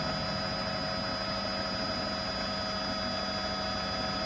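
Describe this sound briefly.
News helicopter's turbine and rotor noise heard from on board: a steady drone with several held whining tones over a hiss.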